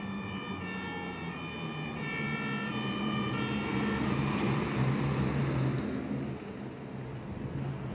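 German two-tone fire engine siren (Martinshorn) switching back and forth between two pitches, stopping about halfway through. Meanwhile an Iveco Magirus fire engine's diesel engine grows loud as the truck drives past close by, then eases off.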